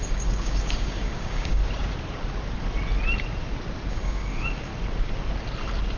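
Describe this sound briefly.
Water sloshing and lapping against an ATV standing or moving slowly in a flooded pond.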